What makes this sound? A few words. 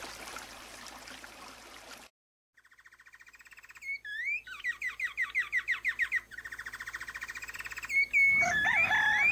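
birdsong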